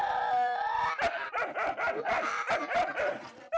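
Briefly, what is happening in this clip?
A dog vocalizing close up.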